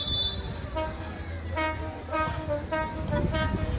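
A horn tooting in short blasts, about five of them from about a second in, each at the same pitch, over a steady low rumble.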